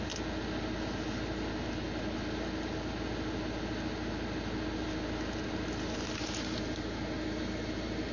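Steady low hum inside a car, with a constant mid-low tone, and a few faint clicks about six and a half seconds in.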